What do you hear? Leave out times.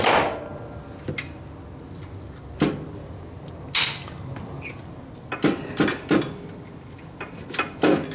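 Scattered metal clicks and knocks as the rocker box cover on a 1967 Harley-Davidson shovelhead is worked loose by hand.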